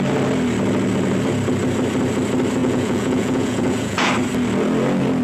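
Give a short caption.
Carbureted automatic scooter engine revved over and over through an aftermarket slip-on exhaust.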